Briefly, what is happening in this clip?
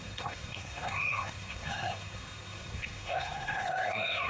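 Newborn kittens mewing: thin, high cries that rise and fall, a few short ones early on.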